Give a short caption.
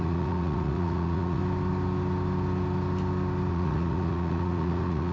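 Detroit Diesel 3-71 two-stroke three-cylinder diesel power unit running steadily at constant speed.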